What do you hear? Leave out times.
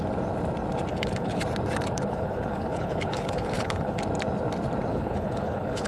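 Steady roar of a burner flame on high heat under an aluminium mess tin bringing water to the boil, with scattered light clicks and scrapes of utensils against the tin.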